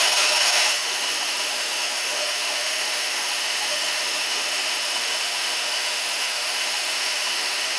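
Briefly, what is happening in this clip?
Milling machine spindle running steadily with a small drill bit cutting holes into a metal casting, making a steady whine with a cutting hiss.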